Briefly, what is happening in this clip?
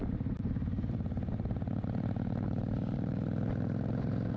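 Motorcycle engine running at a steady cruise while riding, its low firing note continuous with no break.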